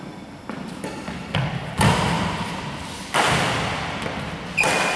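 Badminton rackets striking a shuttlecock in a rally: a couple of lighter hits, then three sharp loud strikes about a second and a half apart, each with a long echo off the walls of the hall.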